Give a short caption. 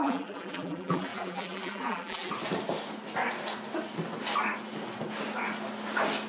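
Belgian Malinois biting into a padded protection bite suit and thrashing its head, making repeated irregular scuffs and knocks. The dog's vocal sounds and a man's voice come in at times.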